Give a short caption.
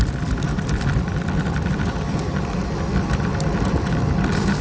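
Wind buffeting the microphone of a handlebar-mounted camera on a road bike at speed, a steady heavy rumble, with tyre and road noise underneath.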